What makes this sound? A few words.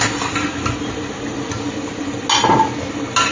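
slotted spoon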